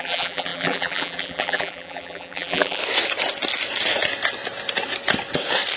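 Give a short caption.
Foil trading-card pack wrapper crinkling while cards are handled, an irregular run of rustles and crackles.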